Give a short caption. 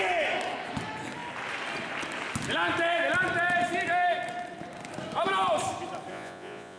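Basketball being dribbled on an indoor court floor, amid continual shouting voices.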